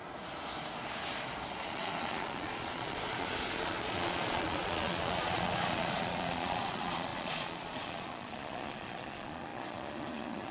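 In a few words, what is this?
jet airliner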